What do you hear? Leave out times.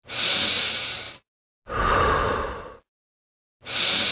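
A person breathing slowly and evenly in and out as an exercise breathing cue.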